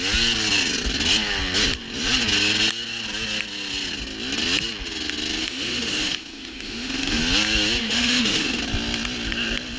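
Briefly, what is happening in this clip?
Dirt bike engine being ridden hard, heard close up from the rider's position, its pitch rising and falling again and again with the throttle.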